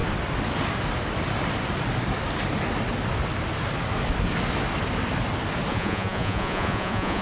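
Wind buffeting the microphone over choppy river water washing against itself, with a louder gust about four seconds in.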